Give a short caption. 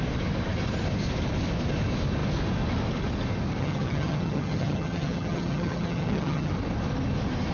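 Freight train of open-top hopper cars rolling past at close range: a steady, unbroken rumble of steel wheels on rail, with a faint thin high ringing and a few light clicks.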